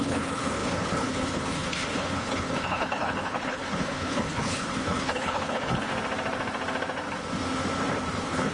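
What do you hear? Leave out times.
Large hydraulic excavators, a Cat 385BL and a Komatsu, running and digging.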